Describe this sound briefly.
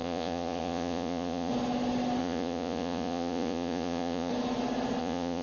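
Pallet conveyor line running.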